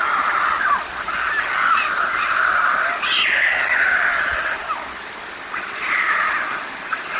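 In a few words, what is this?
stork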